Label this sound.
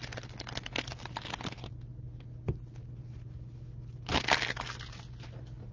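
plastic wrapper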